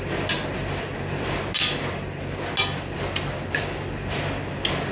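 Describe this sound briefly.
Metal spoon and fork clinking against a ceramic plate while eating: a scatter of sharp clicks.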